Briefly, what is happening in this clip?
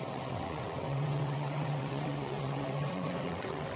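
Steady mechanical hum.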